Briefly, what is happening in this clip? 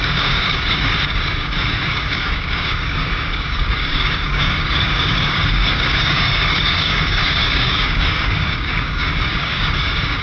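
Chopper-style motorcycle cruising at steady speed.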